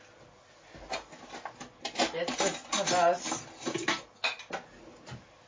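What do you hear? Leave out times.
Metal cutlery clinking against china dishes.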